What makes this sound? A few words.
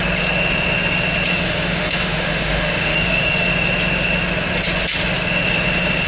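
machine hum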